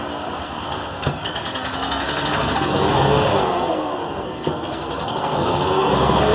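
Airboat air motor, a Honda 390cc single-cylinder engine turning a composite-bladed propeller, revved up and back down by hand on the remote throttle, then rising again near the end. The engine is not yet warmed up.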